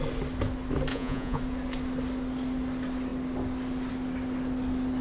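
A steady hum at one unchanging pitch, with a few faint clicks and rustles.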